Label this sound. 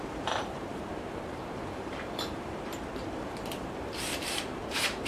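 drill handling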